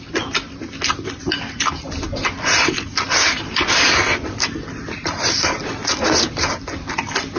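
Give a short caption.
Close-up eating sounds: wooden chopsticks clicking against a ceramic bowl as rice is shovelled into the mouth, with wet chewing and smacking in irregular bursts.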